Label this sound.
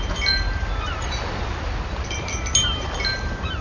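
chimes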